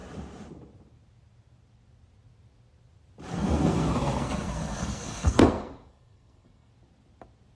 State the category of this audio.
Sound effects > Objects / House appliances